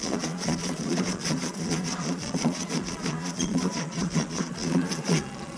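Abrasive sand cloth scrubbed back and forth on a copper water pipe in quick, even strokes, cleaning the pipe end before a repair fitting goes on. The scrubbing stops abruptly about five seconds in.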